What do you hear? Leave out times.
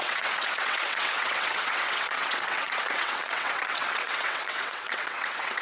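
An orchestra's final chord dying away.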